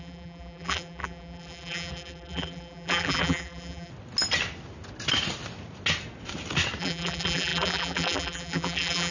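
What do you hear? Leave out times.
Hands working through dry leaf litter and small stones on the ground.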